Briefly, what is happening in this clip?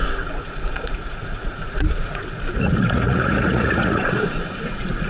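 Heard underwater.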